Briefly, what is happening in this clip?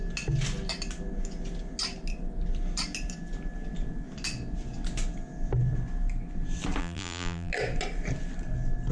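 Metal fork clinking and scraping against a small glass jar of sliced red bell peppers: a run of light, irregular clicks.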